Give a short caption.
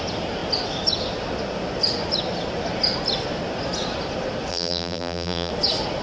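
Steady murmur of a large crowd.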